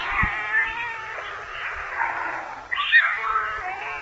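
White stork chicks begging for food as an adult feeds them: several high, wavering calls overlapping, with a louder cluster about three seconds in. A few soft low thumps come in the first half second.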